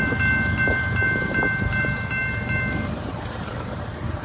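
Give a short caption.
Railroad grade-crossing warning bell ringing in quick, even strokes.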